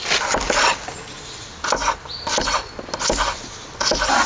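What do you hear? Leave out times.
Kitchen knife chopping vegetables on an end-grain wooden cutting board.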